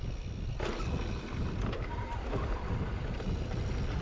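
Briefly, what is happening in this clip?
Wind buffeting the GoPro's microphone over the steady rumble and rattle of a mountain bike rolling fast down a dirt trail.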